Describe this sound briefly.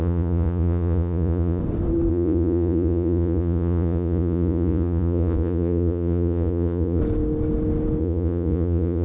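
Honda CBR650F's inline-four engine running at a high steady cruise, with wind noise on the microphone.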